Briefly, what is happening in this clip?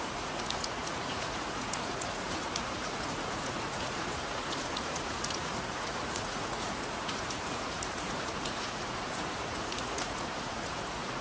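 Steady rain falling on a surface, an even wash of noise with many scattered sharp drop ticks.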